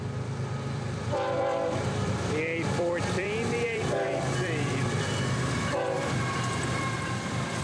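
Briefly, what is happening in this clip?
Florida East Coast Railway freight train led by two GE ES44C4 diesel locomotives, approaching and passing close by: the engines' low drone grows steadily louder as they work under power, the air horn sounds repeated blasts for the grade crossing, and after the locomotives go by, the freight cars roll past with continuous wheel clatter.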